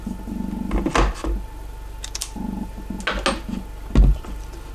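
Steel impact sockets and a socket adapter clicking and knocking against each other and against a hard plastic storage case as they are handled, with a heavier knock about four seconds in. In between comes a low whir twice, from the camera lens's autofocus motor hunting.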